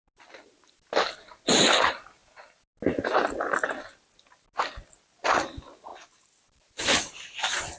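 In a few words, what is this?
footsteps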